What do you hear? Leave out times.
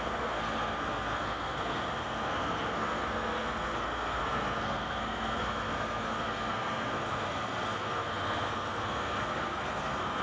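LeTourneau L-2350 wheel loader's diesel engine running, a loud, unchanging machine noise with a steady hum through it.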